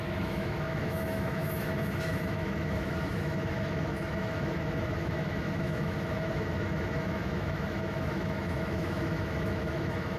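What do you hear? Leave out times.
Laboratory fume hood's exhaust fan running.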